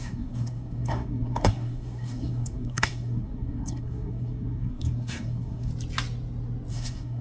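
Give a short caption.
Kitchen items being handled: scattered small clicks and taps.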